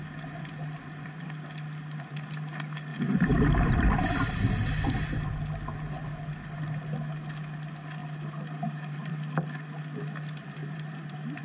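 Scuba diver's exhaled bubbles rumbling and gurgling underwater for about two seconds, starting about a quarter of the way in, with a brief hiss in the middle. A steady low hum runs underneath.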